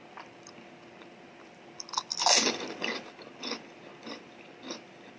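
Close-miked chewing of a crunchy snack in a closed mouth: small wet clicks at first, then a loud crunch about two and a half seconds in, followed by a steady run of softer chews about every half second.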